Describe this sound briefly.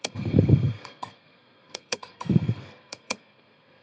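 Computer mouse and keyboard clicking, sharp separate clicks in small clusters.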